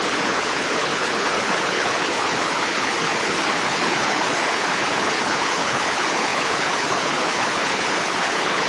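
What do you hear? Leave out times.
Aber Falls, a tall waterfall pouring down a rock face into a plunge pool, rushing loudly and steadily.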